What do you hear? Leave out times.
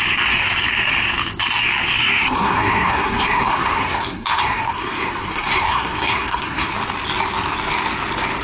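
Small gas canister camping stove burning under a metal pot of water: a steady hiss with many small ticks and crackles.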